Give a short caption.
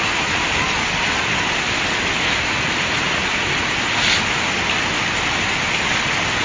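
Steady rushing hiss of muddy storm runoff flowing across a road.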